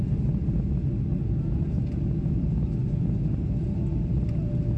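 Jet airliner cabin noise during descent: a loud, steady low rumble of engines and airflow heard from a window seat, with a faint steady whine above it.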